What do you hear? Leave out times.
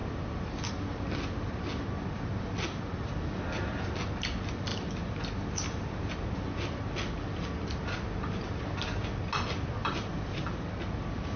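A person eating rice and eggplant salad: chewing and mouth noises with scattered light clicks of cutlery on the dish.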